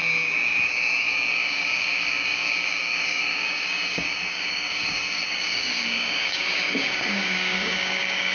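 Small handheld rotary tool running steadily at high speed with a high whine, its sanding cone grinding a wooden toothpick into an imping peg for a replacement hawk tail feather.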